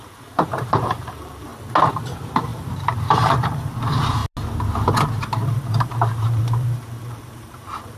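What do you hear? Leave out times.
Food containers, jars and bottles being handled on refrigerator shelves: scattered clicks and knocks of plastic and glass.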